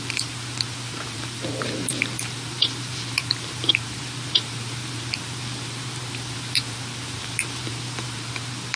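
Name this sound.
hands handling rope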